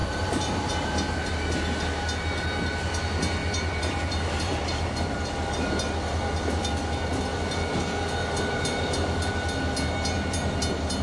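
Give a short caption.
Burlington Northern diesel freight locomotives running past close by.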